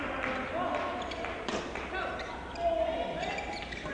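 Badminton rally: rackets striking the shuttlecock in a few sharp cracks, the loudest a little under two seconds in, with players' footwork on the court.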